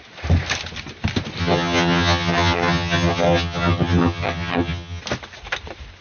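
Straw bedding rustling close to the microphone, with knocks and low thuds, and a few short low animal calls.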